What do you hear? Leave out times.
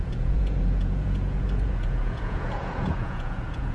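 Steady low rumble of engine and tyre noise from a car driving along a street, heard from inside the car.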